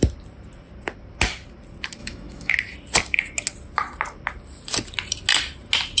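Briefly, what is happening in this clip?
Hard plastic toy container handled and pried open by hand: a string of sharp plastic clicks and taps.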